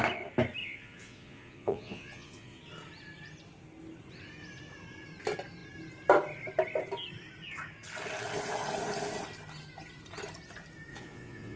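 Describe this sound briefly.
Steel kitchen vessels knocking and clinking now and then.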